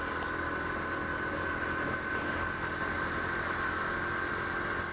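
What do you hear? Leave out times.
Motorcycle engine running steadily at cruising speed, heard from the rider's helmet camera with road and wind noise. Its note climbs slowly.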